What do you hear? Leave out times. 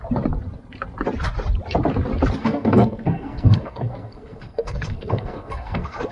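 Sea water slapping and splashing against the hull of a small fishing boat: irregular knocks and splashes over a low wind rumble.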